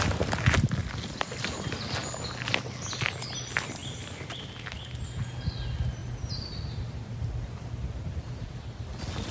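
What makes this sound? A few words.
footsteps, birds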